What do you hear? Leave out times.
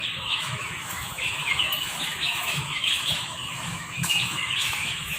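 Birds chirping, many small overlapping calls, over a low rumble.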